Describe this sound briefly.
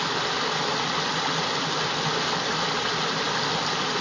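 Small stream pouring down a cascade over sloping bare rock: a steady rushing of water that holds an even level throughout.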